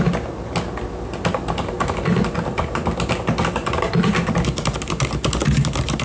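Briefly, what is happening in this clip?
Hansung GK993B mechanical keyboard with low-noise (silent) red switches being typed on continuously.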